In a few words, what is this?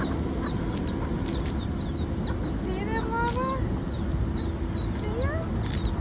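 chick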